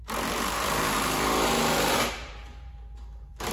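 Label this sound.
impact wrench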